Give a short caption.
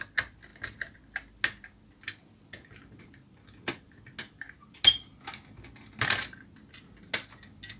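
Irregular clicks and taps of the hard plastic parts of a Kyocera DK-150 drum unit being handled and pried apart with a small screwdriver.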